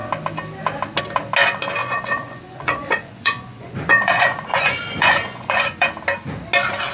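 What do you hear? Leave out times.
Metal spoon scraping fried onions around an oiled frying pan and clinking against it, in short irregular bursts, over a faint sizzle of hot oil.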